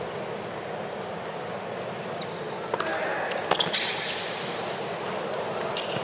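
Low, steady murmur of a hushed arena crowd, then a tennis rally from about three seconds in: several sharp hits of racket strings on the ball and the ball bouncing on the hard court.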